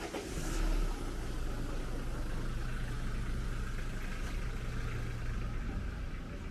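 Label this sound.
vehicle engine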